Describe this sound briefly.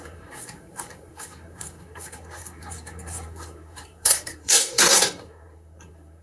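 A spanner and long-nose pliers working small bolts on a moped's rear suspension: light metal clicking.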